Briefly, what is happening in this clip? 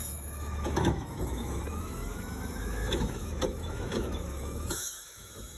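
Mack front-loader garbage truck running, its diesel engine revving with a whine that rises and falls as the cart-grabbing arm on its front can works, with repeated clanks and bangs of recycling carts and their contents being handled and tipped.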